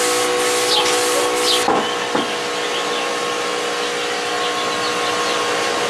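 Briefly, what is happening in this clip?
Compressed-air paint spray gun hissing as red paint goes onto a car's engine bay.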